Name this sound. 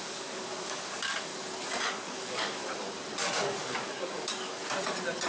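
sizzling pan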